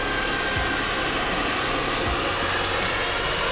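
Radio-controlled scale model SA 315 Lama helicopter in flight, running steadily with a thin high-pitched whine over a broad rushing noise.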